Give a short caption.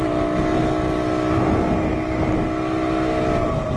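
Dirt bike engine running under way, the rider's own bike heard close up with rough wind and trail noise underneath.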